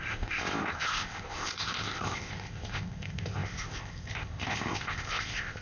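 Glossy catalogue pages being turned and handled: faint paper rustling and small clicks, a little louder about half a second in.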